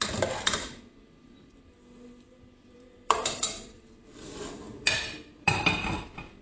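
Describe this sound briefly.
Metal ladle clinking and scraping against a stainless steel cooking pot as meat rolls and sauce are lifted out, in irregular knocks.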